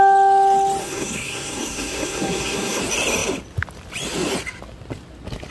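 RC rock bouncer's motor and geared drivetrain, with an RC4WD R3 transmission and transfer case, whining high under load as it climbs a steep dirt slope. A brief steady tone sounds at the start. The whine drops away about three and a half seconds in, leaving scattered light clicks.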